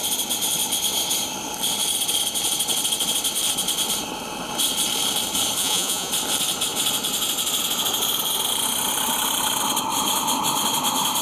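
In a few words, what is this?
steam locomotive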